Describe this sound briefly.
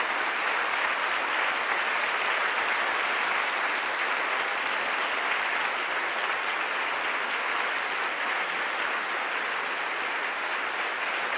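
Large theatre audience applauding, a dense, steady clapping that holds at an even level without a break.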